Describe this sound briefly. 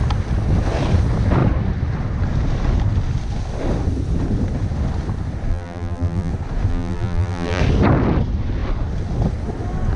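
Wind buffeting a helmet-mounted action camera's microphone during a fast run down a groomed ski piste.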